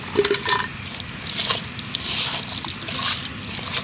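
A bare hand squelching and kneading raw mutton pieces into a wet ground onion-and-garlic paste in a clay pot, a soft wet smacking and squishing with small clicks.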